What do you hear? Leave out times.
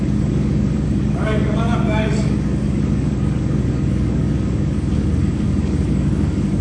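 Forklift engine idling steadily.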